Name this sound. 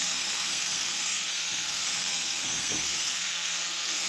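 hiss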